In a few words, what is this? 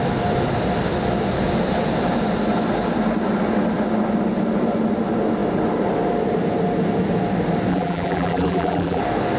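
car wash dryer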